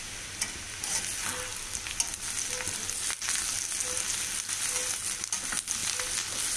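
Sliced onions and cashews frying in hot oil in a kadai, a steady sizzle, being fried toward golden brown. From about half a second in, a slotted spatula scrapes and knocks against the pan as it stirs them.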